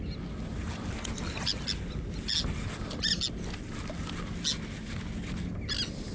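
Seabirds calling in short, high cries, several times at irregular intervals, over a steady low rumble of wind and water.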